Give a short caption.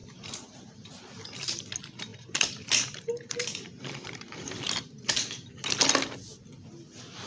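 Toy train cars rolling along wooden track, their wheels giving irregular clicks and clacks, with several louder clacks scattered through.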